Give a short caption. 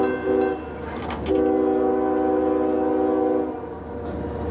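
Norfolk Southern diesel locomotive sounding its horn for a grade crossing in the long, long, short, long pattern as it approaches, its engine rumble growing louder between the blasts.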